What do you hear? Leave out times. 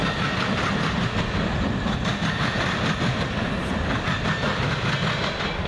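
Amtrak passenger train's last cars rolling by, steel wheels clacking rhythmically over rail joints over a steady rumble.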